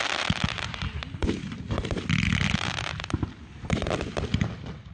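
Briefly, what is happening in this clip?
Aerial fireworks going off in a display.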